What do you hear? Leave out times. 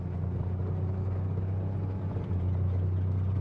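Side-by-side utility vehicle's engine running steadily as it drives across a field.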